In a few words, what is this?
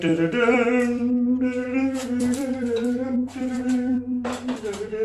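hand tool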